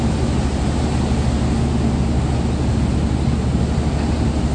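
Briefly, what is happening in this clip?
Sakurajima car ferry's engines running with a steady low rumble and hum as the ship comes in alongside its berth.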